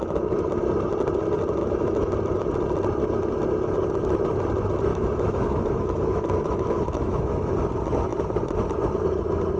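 Motorcycle engine running steadily while riding along a road, with road and wind noise.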